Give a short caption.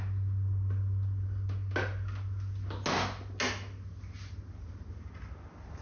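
Plastic fairing panel of a Kawasaki KLR650 being wiggled out of its rubber grommets and lifted off.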